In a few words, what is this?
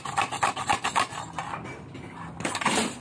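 metal rod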